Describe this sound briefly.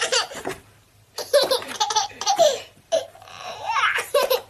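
A baby laughing hard in repeated bursts of belly laughs, broken by short pauses for breath.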